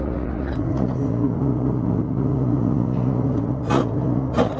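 Mini excavator's diesel engine running steadily, its note changing about a second in, with a couple of sharp knocks near the end.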